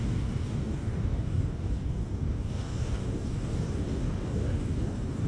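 Surf breaking and washing up the beach, with wind buffeting the microphone in a steady low rumble; the hiss of the wash swells briefly about two and a half seconds in.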